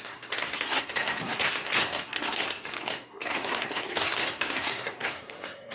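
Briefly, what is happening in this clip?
Brown paper packaging being opened and handled by hand: a continuous run of crinkling and rustling, with sharp rips and crackles.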